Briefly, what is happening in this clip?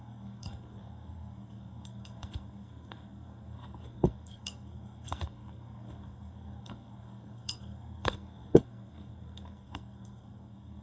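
Someone eating rice-vermicelli noodles with plastic chopsticks: scattered, irregular sharp clicks and taps, a few of them loud, over a steady low hum.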